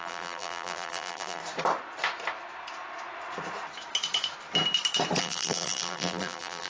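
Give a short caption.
A few sharp metal clanks as small parts and locking pliers are handled on a wooden workbench.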